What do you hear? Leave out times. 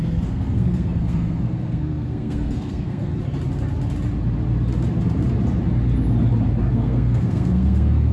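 Diesel-electric hybrid drivetrain of a New Flyer XDE60 articulated bus (Cummins ISL9 engine, Allison H50EP hybrid system) heard from inside the bus while it runs.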